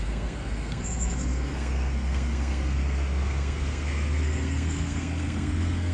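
BMW M6 Gran Coupe's twin-turbo V8 idling: a steady low rumble.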